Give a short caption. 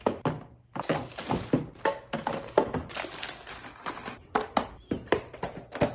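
Plastic food containers, organiser trays and packaged groceries being handled and set down on a wooden table: a quick, continuous run of clacks and thunks mixed with crinkling plastic packaging.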